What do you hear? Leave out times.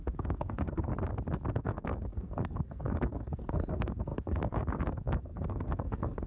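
Strong wind buffeting the microphone.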